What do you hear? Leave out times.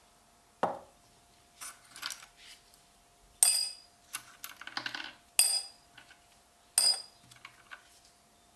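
Hand wire brush scrubbing rust off a rusty switchblade blade and liner plate on a wooden board, in fast back-and-forth strokes.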